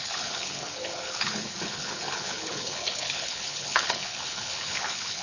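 Fla-filled gabin crackers deep-frying in hot oil: a steady crackling sizzle. A few light knocks come from the spatula against the pan as the pieces are turned, the loudest about three and a half seconds in.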